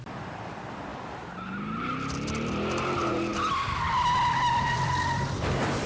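A motor vehicle's engine revs up as it comes on, then its tyres screech in a long skid under hard braking, loudest about four and a half seconds in.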